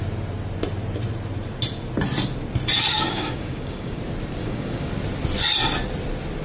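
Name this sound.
spoon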